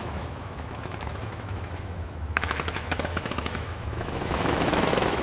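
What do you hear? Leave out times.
Fireworks crackling in rapid runs of pops, like machine-gun fire.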